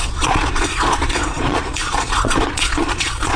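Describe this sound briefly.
Close-up crunching and chewing of refrozen block ice coated thickly in matcha powder: a dense, irregular run of crisp crackling bites as the ice breaks between the teeth.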